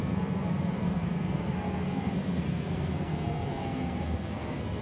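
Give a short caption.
Cabin sound of a 2012 NABI 416.15 transit bus under way, its Cummins ISL9 diesel running with a whine that rises and falls in pitch as the bus gathers and sheds speed.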